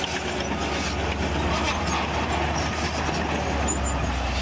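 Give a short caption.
Heavy diesel engines of 12-wheel dump trucks tipping their beds and a Komatsu bulldozer running together, their deep drone fading and returning several times.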